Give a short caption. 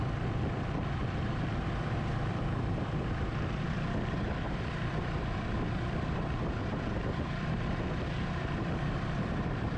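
Ski-Doo Expedition SE snowmobile running steadily at cruising speed, heard from the rider's seat: an even engine drone under a constant rushing noise.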